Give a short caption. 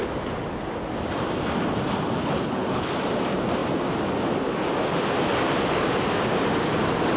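Sea waves washing in a steady rush that swells and eases slowly.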